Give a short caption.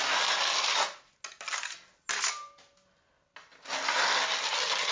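Stainless-steel putty knife and wide smoothing blade scraping wet gypsum plaster across a wall in several long strokes, with short metallic clinks and taps between the strokes as plaster is loaded and the blades touch.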